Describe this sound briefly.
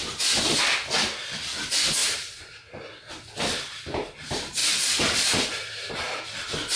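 A boxer's sharp hissing exhalations through the teeth as he throws punches while shadowboxing, coming in quick clusters of short bursts with pauses between combinations.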